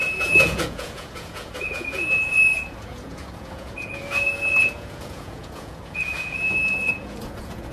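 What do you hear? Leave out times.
Racing pigeons cooing at the loft.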